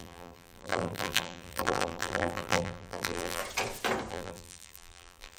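The old rusted steel quarter panel of a 1969 Chevy Nova being bent and pulled off the body by hand, the sheet metal creaking and crackling in irregular clicks as it tears free along the cuts, starting about a second in and easing off near the end.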